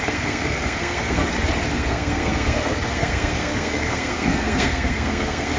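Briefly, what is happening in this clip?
Concrete pump engine running steadily while concrete is pumped through the delivery hose into column formwork, with a few sharp knocks.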